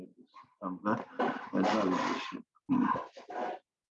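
A man's voice making drawn-out vocal sounds in several short bursts, not clear words.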